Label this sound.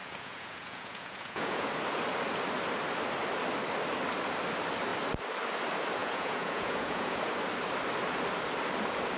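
river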